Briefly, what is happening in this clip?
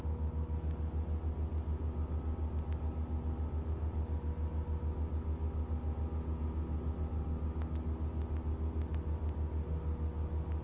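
Single-engine piston airplane's engine and propeller drone, heard inside the cabin, running steadily with an even low pulsing and no change in power.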